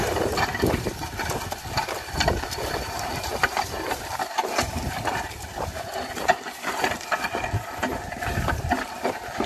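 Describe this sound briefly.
Two oxen drawing a wooden plough through dry, stony soil: irregular crunching and scraping from the ploughshare and hooves breaking the clods, with scattered footsteps and clicks.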